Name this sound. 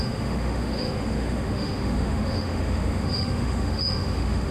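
train engine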